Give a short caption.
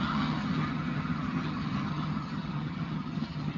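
SECR H class 0-4-4 tank locomotive working a train of wooden carriages past and away, its steam exhaust beats and the rumble and clatter of the carriage wheels fading steadily as the train recedes.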